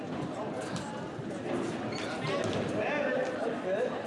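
Indistinct voices of people around a wrestling mat, with one sharp thump about two and a half seconds in.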